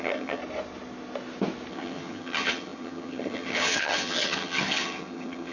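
Things being handled in a cardboard subscription box: scattered rustles and light knocks, with a sharp knock a little under one and a half seconds in and the loudest rustling about three and a half seconds in.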